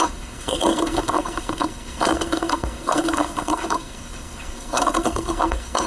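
A 3D-printed plastic figure being turned by hand, its square base scraping and sliding on a wooden desk and fingers rubbing its ridged printed surface, in a string of short scrapes and taps.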